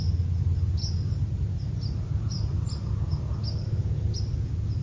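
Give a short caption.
Low wind rumble on the microphone.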